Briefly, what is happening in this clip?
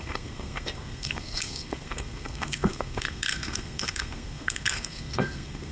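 Mouth chewing chewy cheesy tteokbokki (Korean rice cakes), soft wet smacks and clicks throughout.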